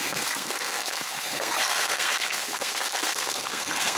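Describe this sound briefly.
Water sloshing and reeds rustling as a wet German wirehaired pointer moves about in a rubber inflatable boat among the reeds, with small knocks and scrapes.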